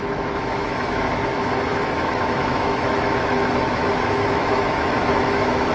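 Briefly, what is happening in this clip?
Infratirea Oradea radial drilling machine running, a steady mechanical hum with gear whine from the spindle drive.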